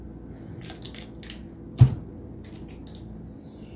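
Hands handling a stainless-steel countertop air-fryer oven, with fingernails scratching and picking at tape stuck on its metal top, making light scattered clicks and scratches. One sharp knock against the oven's body about two seconds in.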